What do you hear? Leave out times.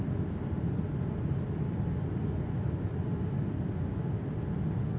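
Steady cabin noise of a Boeing 787-9 in flight, heard from a window seat over the wing: a deep, even rush of airflow and its Rolls-Royce Trent 1000 engines.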